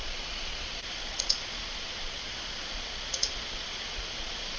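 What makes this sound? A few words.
computer mouse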